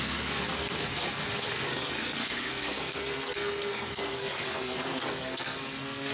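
Steel spatula clanking and scraping against a metal karahi as chicken karahi is stirred over a flame, a quick irregular run of clanks, several a second, from about half a second in until near the end. Underneath, the steady hiss of the food sizzling.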